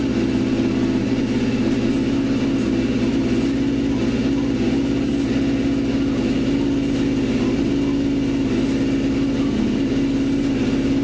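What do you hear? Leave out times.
A 2003 Suzuki GSX-R600's inline-four engine idles steadily through a newly fitted Micron aftermarket muffler. It is loud, with a constant pitch and level throughout.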